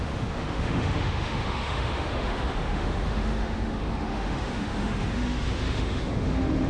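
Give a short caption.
Busy city street ambience: a steady wash of road traffic and tyre noise on wet pavement.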